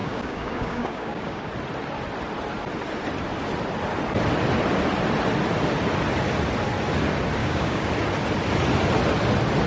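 Sea waves surging and breaking on a rocky shore, a steady rush of surf that gets louder about four and a half seconds in.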